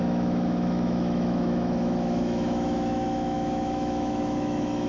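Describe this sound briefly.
Busch R5 rotary vane vacuum pump and its electric motor running steadily in a maple sap pump house: a loud, even machine drone with several steady hum tones.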